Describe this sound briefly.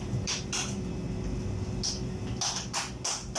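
Hands patting and slapping pupusa dough into shape.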